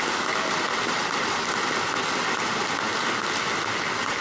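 A large audience applauding, a dense, even patter of many hands clapping that fades slightly toward the end.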